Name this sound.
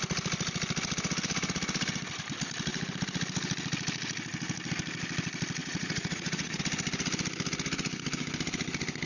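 go-kart engine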